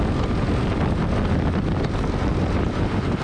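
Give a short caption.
Rental go-kart driving at racing pace, heard from the driver's seat: a steady heavy rumble with a whine whose pitch rises and falls several times as the kart speeds up and slows.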